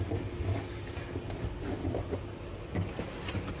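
Handling of a taped cardboard shipping box: a sharp knock right at the start, then a few faint knocks and scrapes of cardboard, over a steady low hum.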